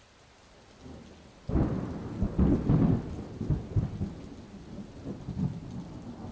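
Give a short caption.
Steady rain falling.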